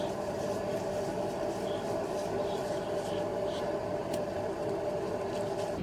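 Soft rubbing and squishing of plastic-gloved hands working hair dye through wet hair, over a steady hum that drops to a lower tone near the end.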